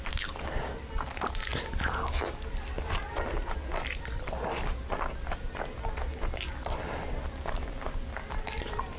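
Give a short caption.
Close-miked eating: wet chewing and mouth smacking of luchi, chicken curry and fries, with many quick, irregular clicks, over a steady low hum.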